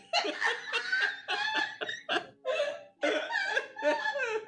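People laughing hard in fits, in short, pitched bursts of laughter with a brief pause about three seconds in.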